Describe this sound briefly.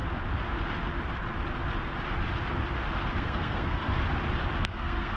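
Steady wind rush on the microphone mixed with tyre and road noise from a vehicle moving downhill on wet asphalt.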